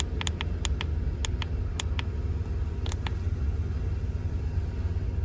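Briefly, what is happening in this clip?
A Ford Ranger pickup engine idling steadily, heard from inside the cab, with its ignition coil pack freshly replaced to cure a cylinder 3 misfire. Scattered sharp clicks from the buttons of a handheld OBD-II code scanner.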